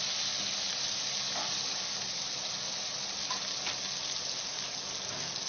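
Sea bass fillets sizzling steadily in a frying pan of foaming butter and lemon juice, with a sharp click near the end.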